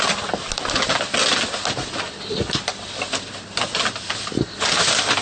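Large sheets of paper crackling and rustling as a kitten pounces on them and tears at them: a string of short, sharp crackles with a longer rustle near the end.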